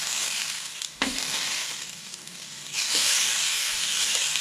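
Halibut fillets sizzling on a hot oiled griddle, with a sharp clack of a metal spatula on the griddle about a second in as a fillet is turned. The sizzle grows louder about three seconds in, as the fillet lands browned side up on the hot surface.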